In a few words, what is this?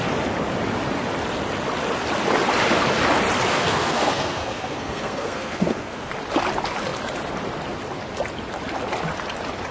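noise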